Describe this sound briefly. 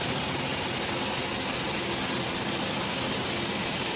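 Band sawmill running steadily: the mill's drive hums under the hiss of the band blade cutting through a log.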